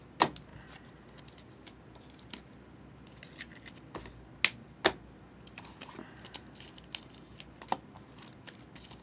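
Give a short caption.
Optic football trading cards being handled and flipped through: soft sliding and rustling of cards, with scattered sharp clicks and snaps, about a handful of louder ones spread through.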